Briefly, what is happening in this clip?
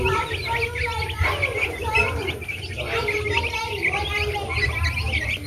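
A flock of chicks cheeping constantly while they feed: a dense, unbroken chorus of short high chirps, with some lower calls underneath.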